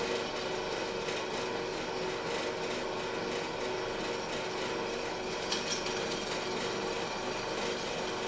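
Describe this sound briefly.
Small bench drill press running steadily, its motor humming while a small bit drills into a bolt clamped in a vise. A few short clicks come through.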